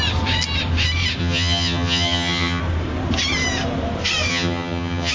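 Birds calling: a quick run of short high calls that rise and fall, about two a second, then three more calls spaced about a second apart. A steady low hum runs underneath.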